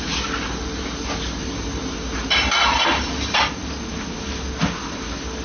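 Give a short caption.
Kitchenware clinking and knocking on a table.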